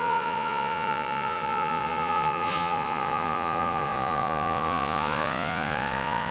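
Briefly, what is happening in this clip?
Fire apparatus engines running.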